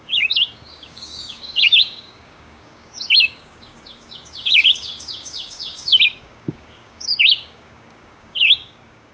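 Red-eyed vireo singing: short, separate whistled phrases repeated about every second and a half. Twice a fainter, fast run of higher notes sounds behind them.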